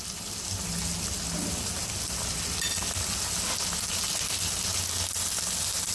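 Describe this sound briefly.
Sesame seeds and val dal frying in hot oil in a steel kadai: a steady sizzle with scattered crackles as the sesame seeds splutter.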